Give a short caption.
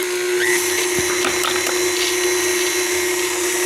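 Stand mixer with a paddle beater running steadily, creaming butter and sugar while eggs are added one at a time, with a few sharp clicks.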